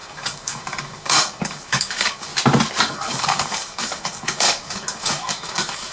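Plastic parts of a Lenovo G570 laptop's casing clicking and knocking as they are handled and worked apart during disassembly. The clicks are irregular, with two sharper knocks, one about a second in and one near five seconds.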